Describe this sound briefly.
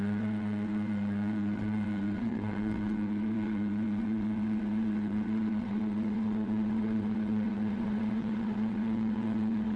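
Watercraft engine at speed, heard close.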